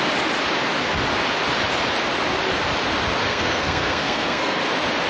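Steady rushing water, an even full-range roar with no breaks.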